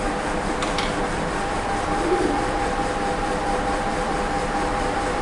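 Steady background hiss with a faint, even hum of a few steady tones; a faint click about a second in.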